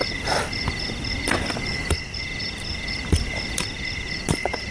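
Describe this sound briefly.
Night chorus of crickets and other insects: several steady, pulsing trills at different pitches.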